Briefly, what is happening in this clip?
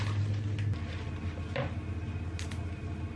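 Kale leaves being torn and tossed in a plastic mixing bowl, with a wooden spoon knocking against it: a few short clicks and knocks.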